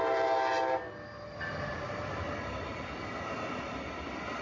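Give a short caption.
Brightline passenger trains passing at grade crossings.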